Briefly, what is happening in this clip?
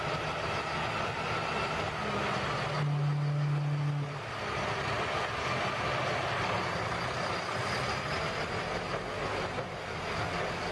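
Caterpillar C7 diesel engine of a Freightliner M2 roll-off truck running steadily.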